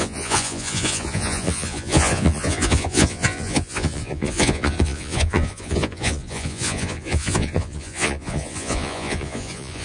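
Hand tools tearing old asphalt shingles off a plywood roof deck: shingle-removal shovels, pry bars and hammers scraping, prying and knocking against shingles, nails and wood. The knocks and scrapes come in a rapid, irregular string.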